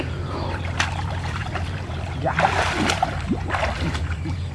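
Muddy water sloshing and splashing as hands grope through a shallow pond, in a few short bursts, with a sharp knock about a second in. A steady low hum runs underneath.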